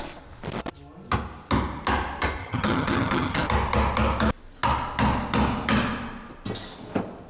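A hammer striking the wooden ceiling boards at the edge of an attic-hatch opening, a run of sharp blows two to three a second, with a short pause midway.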